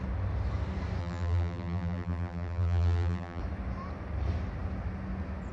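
Low rumble and steady hum of the ferries' engines across the river, surging in gusts with wind on the microphone.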